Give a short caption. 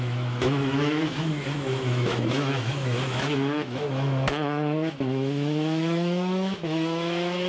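Peugeot 208 rally car engine at high revs. The revs waver through a bend.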